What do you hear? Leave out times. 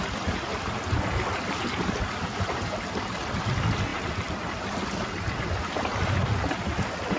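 Small boat's outboard motor running at trolling speed, mixed with wind gusting on the microphone and choppy water splashing.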